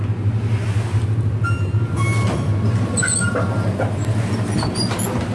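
Otis elevator car running with a steady low hum, with a few brief high squeaks and chirps in the middle and a louder rumble near the end.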